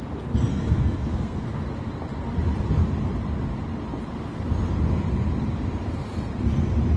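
Wind buffeting a phone's microphone: a low, gusty rumble that swells and eases every second or two, over faint street background noise.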